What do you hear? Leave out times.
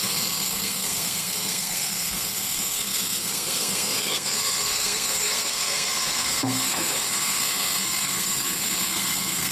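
Large band saw ripping a wooden slab lengthwise, a steady hissing rasp of the blade through the wood.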